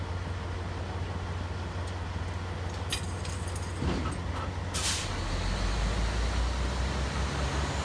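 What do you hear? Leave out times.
Drilling rig machinery running steadily with a low engine drone.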